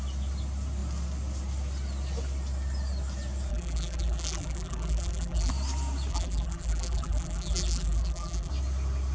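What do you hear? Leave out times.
Puppies lapping and chewing wet rice from a plastic bowl, small scattered wet clicks over a steady low hum.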